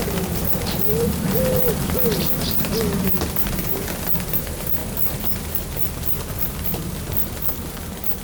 Lombron, France - Greenhouses
The Lombron farm is a huge gardening farm, producing a gigantic diversity of vegetables. Into the greenhouses, there's a lot of insects, prisonners into the tarpaulins. These insects try to go out, it makes the innumerable poc-poc sounds on the transparent tarpaulins. Outside, swallows wait, and regularly catch every insect going out.
14 August